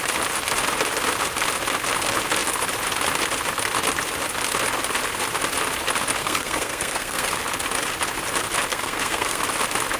Rain Loop 2
Loopable rain
Olympus LS-12, internal capsules
field-recording, loop, loopable, nature, rain, rainfall, shower, sprinkle, weather